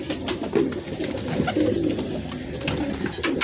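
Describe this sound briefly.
Racing homing pigeons cooing over and over.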